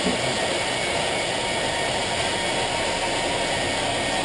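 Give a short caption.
Bicycle turbo trainers whirring steadily as several riders pedal their clamped road bikes.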